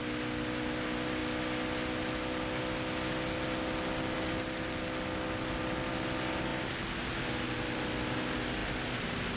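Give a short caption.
Classic racing sidecar outfit's engine at full throttle, heard from onboard with wind rush. It climbs through the gears.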